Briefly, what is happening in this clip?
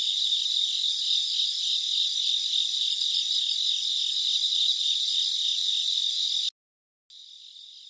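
Crickets chirring steadily, a high, fast-pulsing trill.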